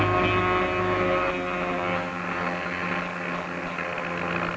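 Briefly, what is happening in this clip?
Small corded rotary tool (mini drill) with a cutting disc running with a steady whine, cutting into a model car body.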